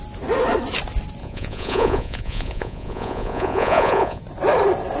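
Scale RC crawler's electric motor and gearbox whining in about four short rising-and-falling spurts as the throttle is pulsed, with the tyres scrabbling through mud and clay.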